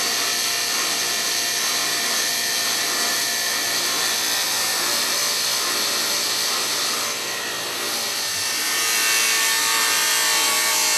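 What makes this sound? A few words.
table saw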